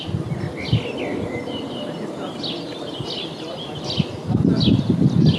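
Small birds singing, short high chirping phrases repeated over and over. About four seconds in, an irregular low rumbling, thumping noise starts and becomes the loudest sound.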